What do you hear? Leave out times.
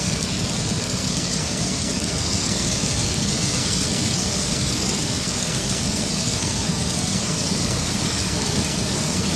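An N scale model freight train running past at steady speed: a continuous rolling noise from the wheels on the track, unchanging for the whole pass.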